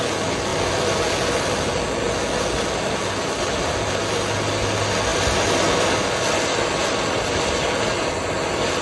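Handheld propane torch flame hissing steadily while heating a steel nut red-hot, ready to be quenched in vegetable oil to blacken it.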